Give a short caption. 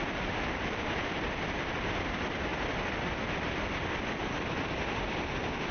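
Whitewater mountain creek rushing over rocks and fallen logs, a loud, steady rush of water.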